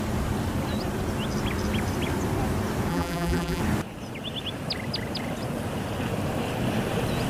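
Small birds giving short, high chirps in small clusters over a steady low rumble, with the background dipping briefly about three and a half seconds in.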